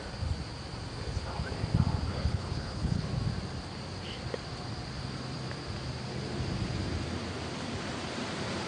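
Field ambience of insects chirring in one steady high drone, with a few faint rustles in the first half.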